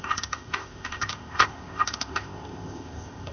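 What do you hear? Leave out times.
Torque wrench ratcheting as it tightens a screw-on oil filter housing cap: a string of light metallic clicks at irregular intervals.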